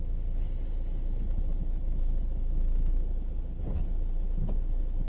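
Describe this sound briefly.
Car driving, heard from inside the cabin: a steady low road and engine rumble with a steady high hiss.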